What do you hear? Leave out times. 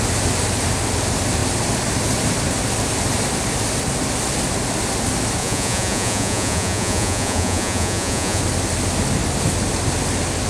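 A passenger boat under way: its engine runs steadily with a low, fast pulse beneath a constant rush of water and wind.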